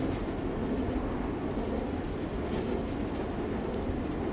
Wind power tower, In the parking lot
Zoom H2n MS+XY